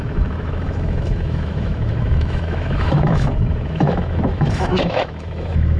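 Boat's outboard motor idling with a steady low hum, with a handful of short knocks and rattles between about two and a half and four and a half seconds in.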